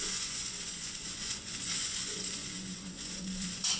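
Pan of chicken sotanghon soup boiling on a gas stove, a steady bubbling hiss. A single sharp click comes near the end.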